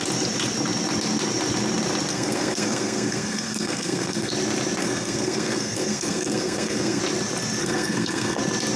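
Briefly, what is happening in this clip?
A thin stream of water from a kitchen faucet running steadily into a stainless steel sink, with scattered sharp ticks of drips and splashes.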